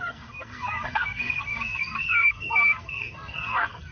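Domestic turkeys and chickens calling together: many short, high chirps and peeps, with a run of low clucks in the first couple of seconds.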